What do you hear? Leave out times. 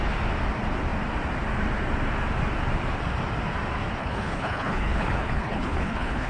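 Steady rushing of wind over the microphone mixed with surf washing over coastal rocks below, an even roar with uneven low rumble.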